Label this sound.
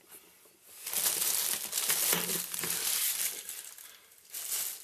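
plastic bag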